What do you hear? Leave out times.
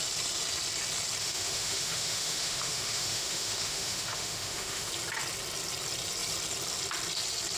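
Battered chicken pieces frying in hot oil in a pot, a steady sizzle with a faint steady hum underneath.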